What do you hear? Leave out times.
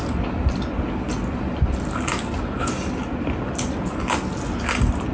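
Close-up eating sounds: chewing with the mouth, and fingers squishing and mixing rice on a steel plate, with a few sharp short clicks along the way.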